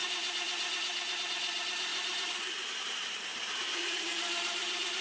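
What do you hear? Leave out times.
Bosch PBD 40 bench drill press, a 710 W machine, running under load as its bit bores into a thick wooden beam: a steady motor whine with the bit cutting through wood.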